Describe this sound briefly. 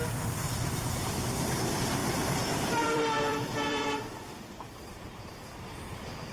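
An Indian Railways WDG 3A diesel locomotive hauling a container train passes close by, its engine and the wagons' wheels rumbling steadily.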